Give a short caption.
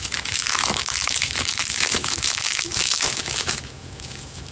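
Thin plastic packets crinkling as they are cut open with scissors and squeezed, pushing soft foam clay out in short crackly, tearing bursts.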